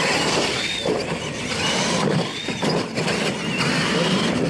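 Two R/C monster trucks launching off the start line together and racing on dirt: a sudden burst of motor and drivetrain noise with a whine that rises and falls, and a few knocks.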